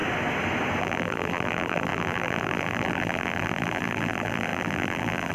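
Fast-flowing muddy floodwater rushing across a road, a steady, unbroken rush of water.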